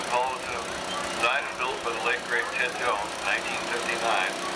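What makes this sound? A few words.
engine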